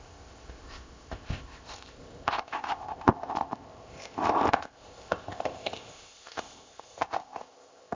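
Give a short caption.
Handling noise from a phone being moved about and set down on concrete: irregular clicks, knocks and scrapes.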